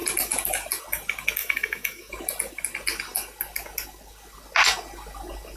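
Light, rapid, irregular clicking for about four seconds, then a brief louder rustle about four and a half seconds in.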